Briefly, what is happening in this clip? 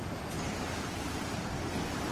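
Canal boat under way.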